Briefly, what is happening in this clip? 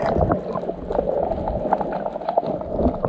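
Sea water gurgling and sloshing around a snorkeler's camera.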